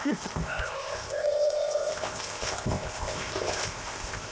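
Kayak on the river: water and paddling noise with a few sharp knocks. A single held pitched note sounds for about a second, starting roughly a second in.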